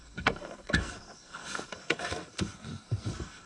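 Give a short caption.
Scattered knocks and clatter of handling in a small boat.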